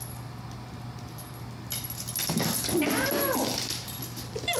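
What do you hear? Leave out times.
Dog whining and yowling during play.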